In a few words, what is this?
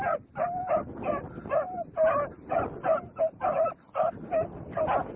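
dog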